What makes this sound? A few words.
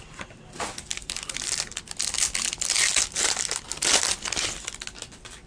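card pack wrapper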